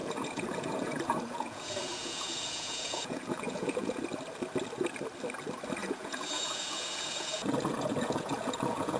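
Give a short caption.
Scuba breathing heard underwater through a regulator.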